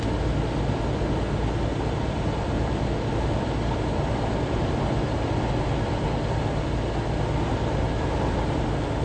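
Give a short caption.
Steady low drone of a semi-truck's engine and tyres at highway speed, heard from inside the cab.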